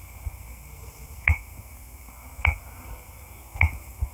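Four sharp, short clicks about a second and a quarter apart over near silence.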